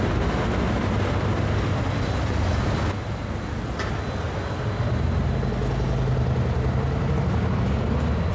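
City street traffic noise, with a vehicle engine running close by as a low steady hum. The hiss drops suddenly about two and a half seconds in, and the engine hum grows stronger a few seconds later.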